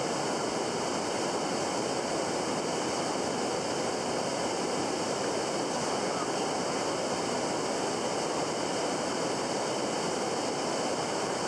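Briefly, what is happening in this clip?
Steady rush of flowing stream water, an even unbroken noise with no distinct events.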